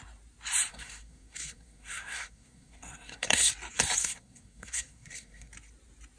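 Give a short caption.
Yu-Gi-Oh! trading cards and their packaging being handled: a run of short, dry, irregular swishes and rustles.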